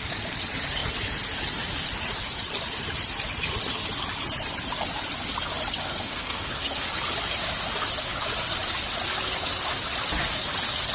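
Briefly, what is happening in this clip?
Water running and trickling steadily, as from a garden fountain or small stream.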